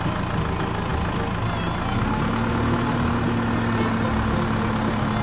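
Tractor engine running steadily. It starts abruptly and its pitch rises slightly about two seconds in.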